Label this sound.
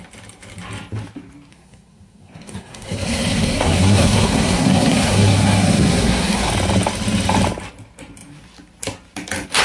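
sewing machine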